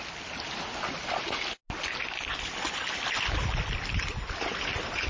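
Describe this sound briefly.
Water splashing and lapping as dogs wade in shallow water at the shore, a steady wash of small splashes.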